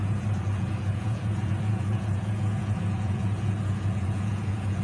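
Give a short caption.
Steady low mechanical hum of a running motor, unchanging throughout.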